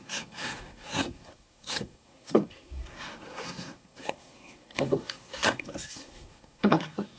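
Short, irregular scraping strokes of a hand tool on wood, about a dozen over nine seconds, easing over the corners and edges of wooden legs.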